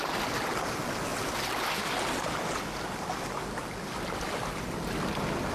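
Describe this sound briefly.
Sea waves washing against the shore over a steady hiss.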